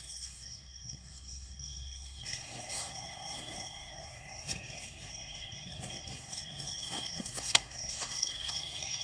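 Crickets and other field insects trilling steadily at night, one insect in a higher pulsing tone, with a few sharp clicks and rustles, the loudest about seven and a half seconds in.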